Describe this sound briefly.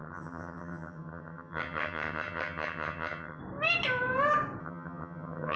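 Green parakeet calling: a quick run of about nine short chirps.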